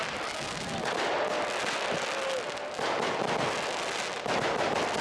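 Fireworks crackling: a dense, unbroken hail of small pops from crackling stars, growing louder about half a second in and again about two and a half seconds in, with a faint whistle in the middle.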